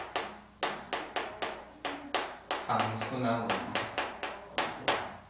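Chalk writing on a blackboard: a quick, irregular series of sharp taps and short scratches as each stroke hits the board. A man's voice murmurs briefly about two and a half seconds in.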